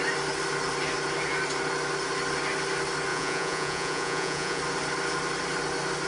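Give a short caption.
Steady machinery drone with several held tones, from equipment running in a mechanical plant room. A few faint clicks of hand tools sound over it.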